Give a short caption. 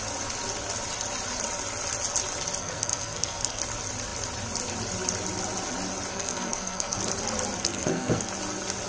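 Food sizzling in hot oil in a pan: a steady hiss with many fine crackles.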